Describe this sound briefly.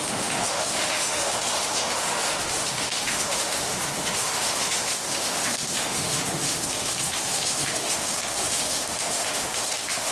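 Steady rain falling on hard surfaces, a dense hiss of many small drop ticks that stays even throughout.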